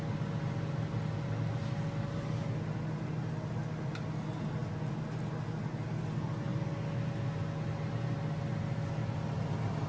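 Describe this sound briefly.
Steady low hum with an even faint hiss as salmon fillets fry in butter in a hot grill pan.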